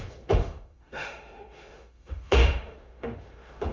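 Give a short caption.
Body-weight impacts of a burpee workout with push-ups and lunges: hands and feet thudding on the floor in a run of irregular thumps.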